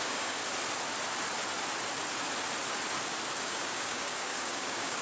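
Heavy tropical downpour: rain falling hard on trees and ground, a loud, steady hiss.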